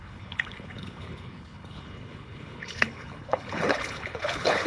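Water splashing and sloshing, starting about two and a half seconds in and growing louder: a large hooked common carp thrashing at the surface as it is played in close.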